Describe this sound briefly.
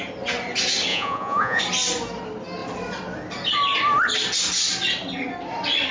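Cockatiels whistling short swooping notes.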